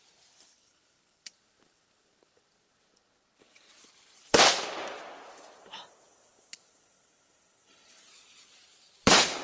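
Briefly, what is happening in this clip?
Fire Event Red Corsair firecrackers going off.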